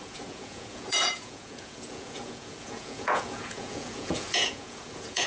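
A knife cutting mushrooms on a plate, the blade knocking against the plate four times, each a sharp clink with a short ring, with quiet between.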